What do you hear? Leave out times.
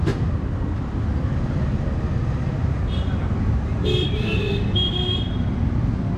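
Steady street traffic rumble.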